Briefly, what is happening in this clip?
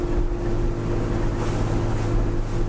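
Truck engine running on the road, heard from inside the cab along with road and wind noise.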